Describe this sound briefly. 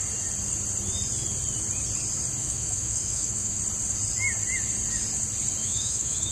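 Steady high-pitched drone of insects.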